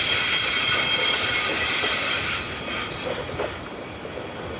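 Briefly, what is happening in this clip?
Freight container wagons' wheels squealing on a curve, several high steady tones over the clatter of the wheels on the rails.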